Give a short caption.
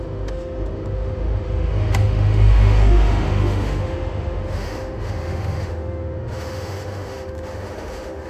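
Steady electrical hum from an LCD separator machine, with scraping and rubbing noises that swell several times as broken glass and polarizer residue are cleared off a phone screen.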